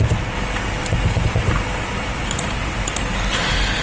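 Two short bursts of rapid clicks and soft knocks from a computer's controls, one at the start and one a little over a second in, as the document is scrolled.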